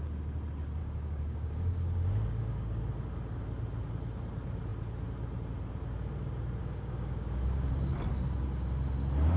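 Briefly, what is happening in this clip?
Two tractor engines, a Case IH 1455 XL and an MB-trac 1000 with a truck-engine conversion, running at a moderate level.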